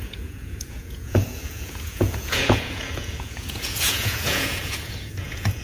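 Hand-pumped hydraulic hose crimper being worked to squeeze a crimp collar onto an air brake hose fitting: a few soft clicks and knocks from the pump strokes at uneven spacing, over a low steady hum.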